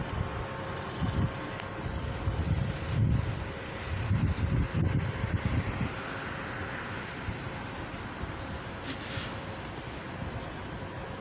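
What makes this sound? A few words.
car engine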